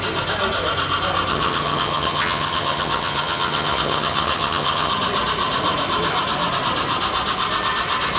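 Model steam locomotive running across a trestle, its motor and gear drive giving a steady mechanical whir with a fast, even clicking pulse.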